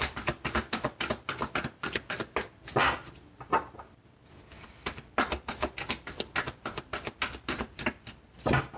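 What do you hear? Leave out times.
Tarot deck being shuffled overhand: a quick run of soft card slaps.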